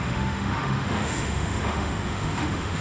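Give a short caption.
Heavy construction machinery running steadily with a low diesel engine rumble.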